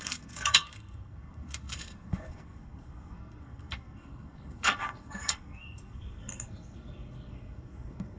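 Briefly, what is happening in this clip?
Keys jangling and scattered sharp metallic clicks and clinks as a locking hitch pin is unlocked and drawn out of a trailer-hitch receiver and the hitch is handled, over a low steady rumble.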